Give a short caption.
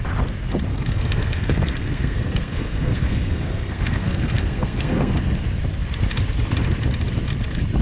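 Mountain bike descending a dirt downhill trail: wind buffeting the camera's microphone over a steady rumble of knobby tyres on dirt, with frequent clatter and knocks from the bike's chain and parts over bumps.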